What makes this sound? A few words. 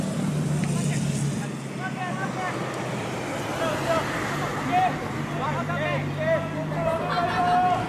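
shouting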